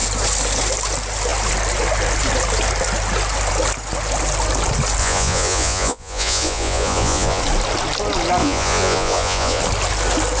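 Icy lake water sloshing and trickling around people floating at the edge of a hole in the ice, with voices over it. The sound briefly drops out about five and a half seconds in.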